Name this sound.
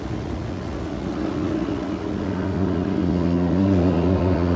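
motor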